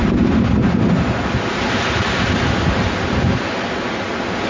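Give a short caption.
Bora wind gusting hard against the microphone.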